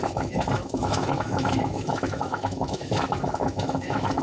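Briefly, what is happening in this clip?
Wooden spoon stirring rice pudding in a stainless-steel pot, scraping the bottom with a rapid, irregular scratching and clicking as the milky rice simmers.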